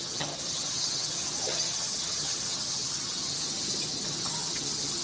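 Steady high-pitched drone of summer cicadas, with a faint knock about half a second in and a brief faint squeak a little later.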